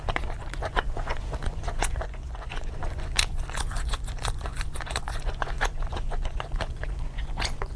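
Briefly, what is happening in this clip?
Close-miked eating.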